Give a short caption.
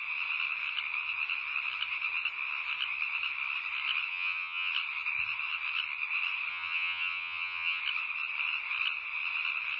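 A dense, steady night chorus of frogs calling, unbroken.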